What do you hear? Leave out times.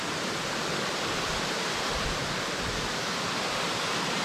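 Steady rush of water from a small waterfall.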